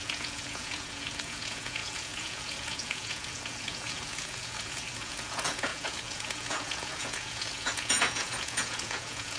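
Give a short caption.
Chicken breast searing in hot coconut oil in a frying pan: a steady sizzle with fine crackling.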